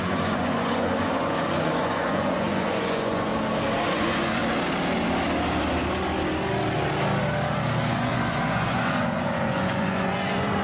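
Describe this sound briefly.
Engines of several stock pickup race trucks running hard at racing speed, loud and continuous.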